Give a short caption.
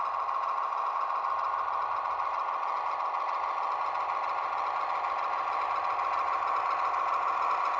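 Diesel railcar engine sound from an ESU LokSound 5 sound decoder, played through the small speaker of a Jouef HO-scale SNCF X4700 railcar model as it gets under way. The engine note runs steadily and grows gradually louder.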